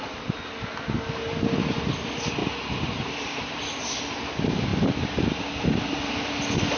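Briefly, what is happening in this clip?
Stadler GTW 2/6 diesel railcar approaching and running past.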